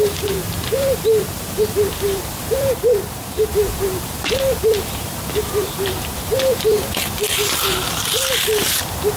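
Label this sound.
dove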